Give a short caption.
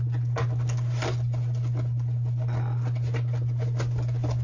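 Foil-wrapped trading card packs and their cardboard box being handled: scattered crinkling and rustling.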